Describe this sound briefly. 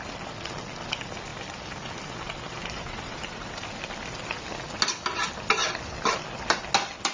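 A metal spoon stirs shredded jackfruit in a metal wok, clinking and scraping against the pan in quick irregular strokes over a low steady sizzle.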